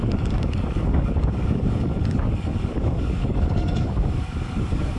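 Wind rushing over the microphone of a rider's camera at road-racing speed: a steady low rumble, with a few faint clicks.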